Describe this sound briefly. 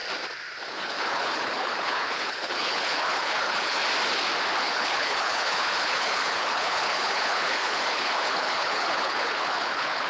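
Rushing wind noise from air streaming over a camera mounted on a model glider's fuselage in flight, steady and loud, with a few brief dips as the glider manoeuvres.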